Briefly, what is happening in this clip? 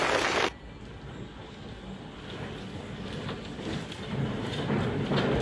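Tornado wind. First it is loud wind noise hitting the microphone.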